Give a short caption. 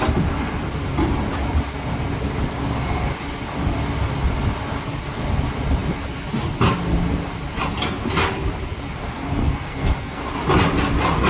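Tracked excavator working: its diesel engine runs steadily under load.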